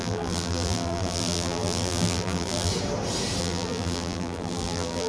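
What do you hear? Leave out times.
Steady hiss and low hum inside the vestibule of a stopped E657 series train.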